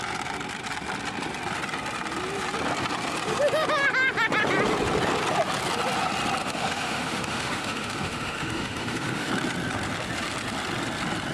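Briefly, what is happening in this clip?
Small youth quad bike's motor running as the quad drives around.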